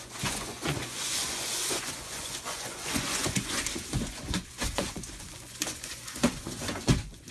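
A large cardboard mattress box being tipped and handled as the rolled, plastic-wrapped foam mattress slides out. Irregular scraping, rustling and knocking, with two louder knocks near the end.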